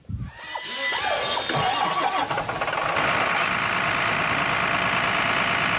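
An engine being cranked and starting: a thump, then a building, wavering run-up that settles into steady running about three seconds in.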